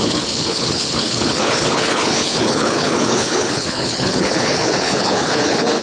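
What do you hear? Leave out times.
Butane blowtorch on a gas canister burning with a steady, loud hiss as its flame is played over a raw chicken.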